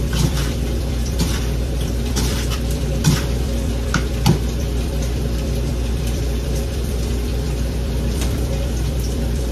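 Tilapia pieces frying in a deep fryer's hot oil: a steady sizzle with small pops over a constant low hum. A few light knocks come near the middle.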